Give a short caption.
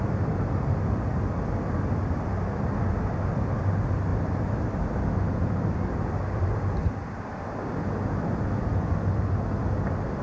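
Steady loud rush of a FlowRider wave simulator, its thin sheet of water pumped up the padded ramp and breaking under the riders' bodyboards.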